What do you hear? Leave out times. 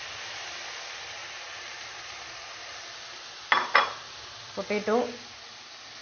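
Diced raw potatoes and onions sizzling in hot oil in an aluminium kadai, stirred now and then with a wooden spatula.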